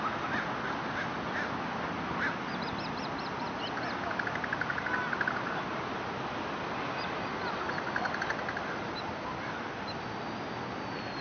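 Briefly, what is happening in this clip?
Birds calling over a steady rushing background noise.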